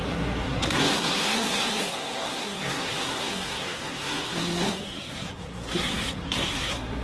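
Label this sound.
wood chipper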